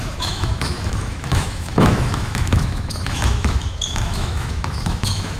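Basketballs bouncing on a wooden gym floor: irregular thuds from dribbling and shots, the loudest about one and a half seconds in, with a few short high sneaker squeaks.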